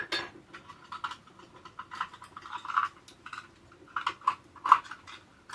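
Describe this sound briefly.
Small hard objects clinking and knocking as they are handled and set down on a wooden dresser top.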